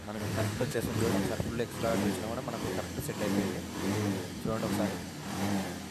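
Bajaj Pulsar 150's single-cylinder four-stroke engine running and being revved over and over with the throttle, rising and falling in waves about once a second.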